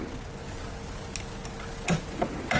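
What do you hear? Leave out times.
Scattered light clicks and taps, irregular and unevenly loud, from a screwdriver and small metal screws being handled and fitted into a plate on a Domino joiner, over a faint steady hum.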